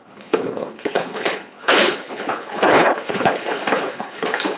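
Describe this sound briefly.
A small cardboard box being slit open along its taped seam with scissors and its flaps pulled apart: cardboard scraping and the box's clear plastic wrap rustling in a string of short, uneven bursts.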